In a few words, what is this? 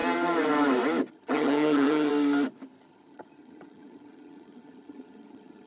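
drill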